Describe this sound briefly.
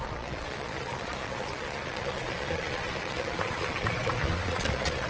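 Steady murmur of a large crowd in a baseball stadium.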